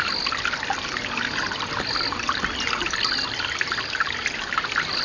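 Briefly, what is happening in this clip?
Steady trickling water.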